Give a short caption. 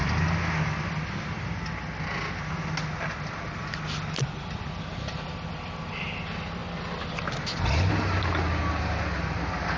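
Off-road vehicle engine running at low speed and revving up and down in bursts as it crawls over rocks, with a few sudden knocks of tires and underbody against rock.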